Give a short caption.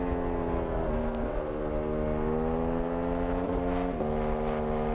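Aprilia Tuono 1000R's V-twin engine pulling hard from onboard, its note climbing and falling as the throttle works through the bends. Several brief dips break the note, with wind rush on the microphone underneath.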